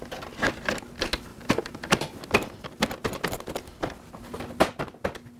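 Plastic dash console of a Can-Am Spyder F3 Limited being pressed down into its mounts by hand: a run of irregular clicks and taps of plastic on plastic as its clips seat.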